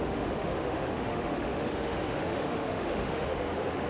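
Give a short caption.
Freight train of enclosed autorack cars rolling past at steady speed: a continuous, even rumble of steel wheels on rail.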